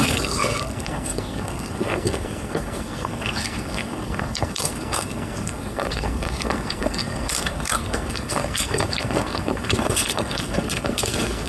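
Close-up eating sounds: fingers squishing rice and kadhi together on a steel plate, then chewing, with sharp crisp crunches now and then as papad is broken and eaten.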